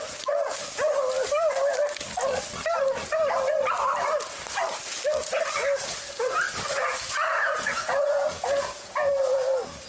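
Beagle baying at a wild boar it is holding at bay, giving an unbroken run of pitched yelping bays, about three a second.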